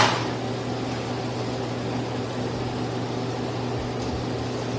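Steady low mechanical hum of kitchen equipment, with a single sharp knock at the very start.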